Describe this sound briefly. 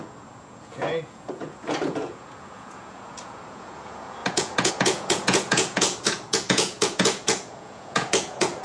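Hand tool on a car battery cable terminal as it is connected: a few separate metallic knocks.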